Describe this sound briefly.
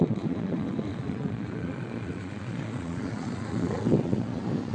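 Ride in a Cocotaxi: its small engine runs steadily under wind and road noise.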